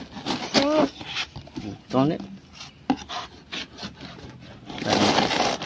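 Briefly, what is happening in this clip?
Bubble wrap and a cardboard box crinkling and rustling as a wrapped parcel is handled.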